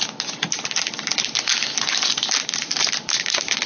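Foil booster-pack wrapper crinkling as it is handled: a dense, irregular run of sharp crackles.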